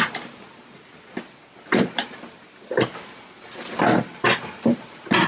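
Wire cage top and plastic hamster cage base knocking together as the top is fitted on: a string of short clicks and clatters of wire and plastic, about eight in all, the loudest a little past the middle.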